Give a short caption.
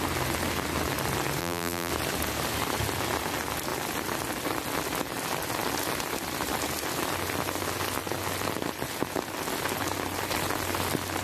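Heavy rain falling steadily, an even hiss of drops on hard surfaces, with a low rumble coming and going underneath.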